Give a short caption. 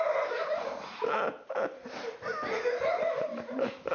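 Several children giggling and laughing together, in short, high, overlapping bursts.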